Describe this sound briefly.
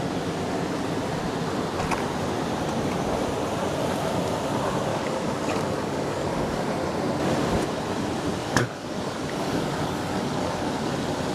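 Steady rush of water pouring through a spillway.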